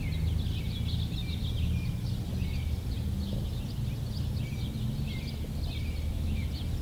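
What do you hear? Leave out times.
Many small birds chirping and twittering.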